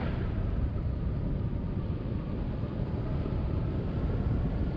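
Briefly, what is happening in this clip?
Wind rushing and buffeting over the microphone of a paraglider in flight, a steady loud roar of airflow with no break.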